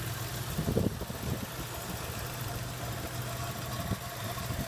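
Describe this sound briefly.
Toyota 3VZ-E 3.0 V6 idling steadily, with a strange noise in the intake that the owner is trying to trace.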